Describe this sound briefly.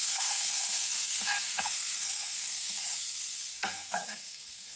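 Butter sizzling in a non-stick frying pan, with scattered taps and scrapes of a spoon against the pan.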